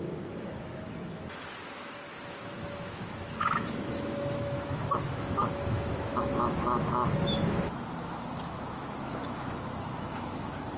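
Canada geese calling with a run of short honks about four to eight seconds in. A small bird chirps faintly over them.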